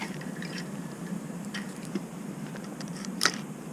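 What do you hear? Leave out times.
Scattered clicks and knocks from a feeder rod and spinning reel being handled.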